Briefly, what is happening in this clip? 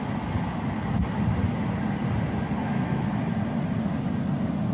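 Low, steady rumble of a train running past on the main line.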